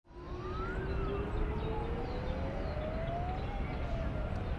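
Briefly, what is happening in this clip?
City ambience: sirens wailing, their pitch slowly rising and falling, over a low steady rumble.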